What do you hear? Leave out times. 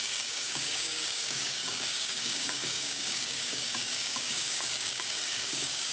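Pork chunks sizzling steadily as they sauté in a nonstick pot, stirred with a wooden spatula that clicks and scrapes against the pot many times.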